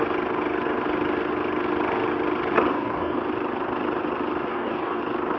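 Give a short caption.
Industrial machinery running steadily in a metal foundry: a constant drone with a steady hum under it, swelling briefly a few times.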